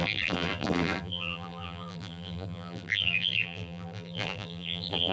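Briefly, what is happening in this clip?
Claw hammer driving nails into split bamboo slats.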